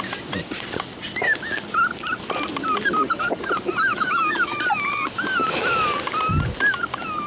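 Young puppy whining and squeaking while play-biting a hand: many short, high-pitched squeals that rise and fall, with one louder yelp near the end.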